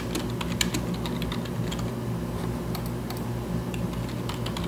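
Computer keyboard typing: faint, irregular keystrokes as text is entered, over a low steady hum.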